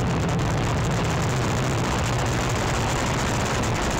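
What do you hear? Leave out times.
Supercharged nitro-burning fuel altered drag car engine running hard at close range during a burnout, a continuous roar loud enough to overload the recording.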